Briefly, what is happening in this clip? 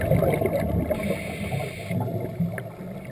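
Scuba divers breathing underwater through their regulators.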